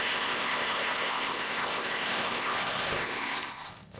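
Electric hand mixer whipping meringue in a glass bowl, its beaters whirring steadily, then winding down and stopping about three and a half seconds in. A single light click follows just after.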